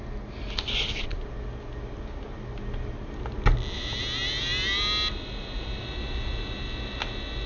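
EK AIO 360 Elite pump starting up. A sharp click as its power is connected a little over two and a half seconds in, then a rising whine as the pump spins up, settling into a steady high whine with a faint tick. This is the start-up whine and ticking that the owner says this pump makes when it starts, before it runs stable and quiet.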